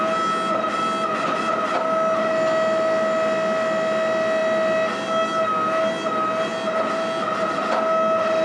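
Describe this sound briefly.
Hydraulic forge press pump running with a steady whine, as a punch is driven through a hot axe head to open the eye.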